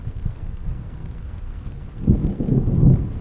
Cabris - Thunder, Cabris
A storm approaches Cabris
13 September 2009